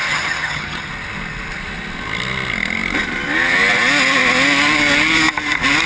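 Honda CR250 two-stroke motocross engine heard from the rider's helmet, with wind rushing over the microphone. The engine runs lower and quieter for the first few seconds, then the revs climb and hold high, with a brief break in the sound about five and a half seconds in.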